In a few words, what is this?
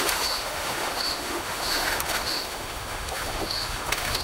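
surf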